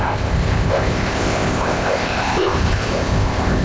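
Heavy diesel truck engine running steadily with a low hum.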